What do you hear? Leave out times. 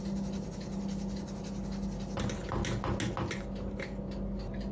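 Kitchen sounds over a steady low hum: a whisk clicking against a ceramic bowl as batter is mixed, in clusters.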